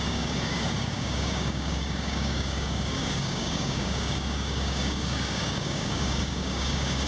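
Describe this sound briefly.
Steady rumble of a boat under way: engine noise, wind buffeting the microphone and water rushing past the hull.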